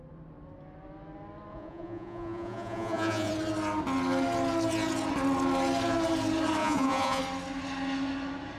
Towcester, UK - british motorcycle grand prix 2022 ... moto two ...
british motorcycle grand prix 2022 ... moto two free practice one ... wellington straight opposite practice start ... dpa 4060s clipped to bag to zoom h5 ...